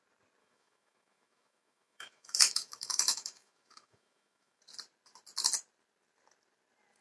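A child crunching a potato chip: two bouts of crisp crunching, the first about one and a half seconds in and the second about four and a half seconds in.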